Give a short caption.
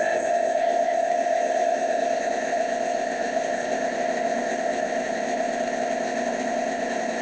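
Black+Decker countertop blender motor running steadily at speed, puréeing a jar of soft roasted tomatillos and chiles into salsa.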